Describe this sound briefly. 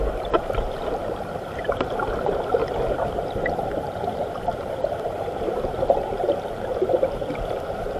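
Stream water churning and bubbling around a camera held underwater, heard muffled as a continuous gurgling rush with small surges.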